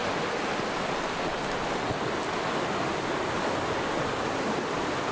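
Fast-flowing stream rushing over rocks: a steady, even water noise.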